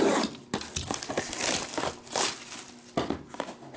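Shrink-wrap on a sealed trading-card box being slit with a box cutter and torn away. It opens with a loud rip, followed by crinkling plastic and scattered sharp clicks that grow sparser near the end.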